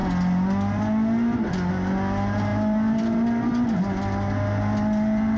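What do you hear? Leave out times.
Renault Twingo R2 rally car's 1.6-litre four-cylinder engine, heard from inside the cabin, running hard through a special stage. The engine note holds high for long stretches.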